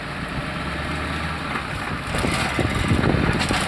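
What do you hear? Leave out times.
Ford F250 pickup engine running steadily near idle while snigging a log, with scattered low thumps.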